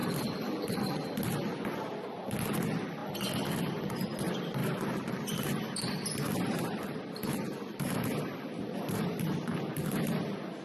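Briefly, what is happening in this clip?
Several basketballs being dribbled at once on a hardwood court, bouncing in an irregular overlapping patter, with a few short high squeaks. The bounces echo in a large gym hall.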